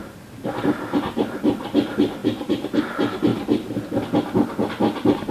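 A 5-koruna coin scraping the latex coating off a paper scratch card in quick, even back-and-forth strokes, several a second, after a brief pause just under half a second in.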